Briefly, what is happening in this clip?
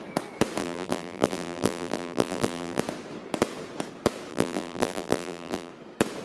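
Fireworks going off.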